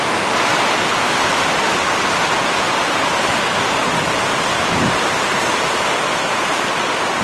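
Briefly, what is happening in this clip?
Ocean surf on a beach: waves breaking and washing in as a steady, even rushing hiss, with no single crash standing out.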